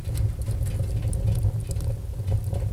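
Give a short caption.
Fire burning: a steady low rumble with scattered sharp crackles and pops at irregular intervals.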